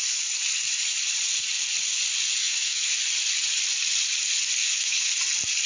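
Wet ground onion-tomato paste sizzling loudly in hot oil in a kadai, a steady high hiss as the water in the paste boils off in the oil.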